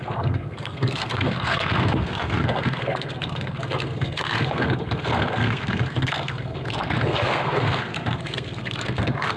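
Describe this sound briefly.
Motorized outrigger fishing boat running steadily under way while trolling: a constant low engine hum under a rushing noise of water and air.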